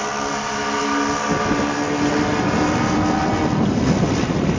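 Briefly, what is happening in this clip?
Giant-scale radio-controlled C-130 Hercules model flying overhead, its propeller engines giving a steady droning hum.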